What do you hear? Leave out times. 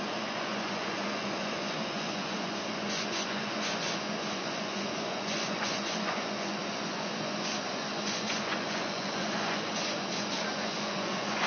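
TIG (gas tungsten arc) welding arc on ASTM A335 P11 chrome-moly steel pipe during the root pass.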